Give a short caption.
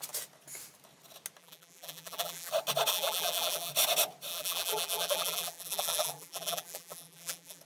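Fine-toothed dovetail saw cutting dovetail pins in softwood by hand, in repeated runs of rapid short strokes with brief pauses between cuts.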